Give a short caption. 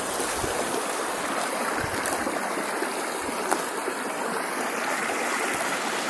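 River water rushing and splashing over sandstone rock ledges and small cascades: a steady, even rush.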